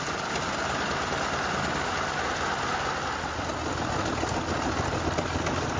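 A 46-litre BMW V12 aircraft engine in the Brutus special running steadily with a loud, rough, open-exhaust sound.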